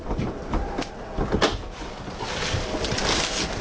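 A wooden wall-cabinet Murphy bed being pulled down. There are a few knocks in the first two seconds, the sharpest about one and a half seconds in, then a longer rustle as the plastic-wrapped mattress swings out.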